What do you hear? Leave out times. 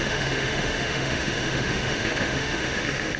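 Helicopter's turbine engine and rotor running steadily at ground idle, heard from inside the cockpit, with a whine of many steady tones.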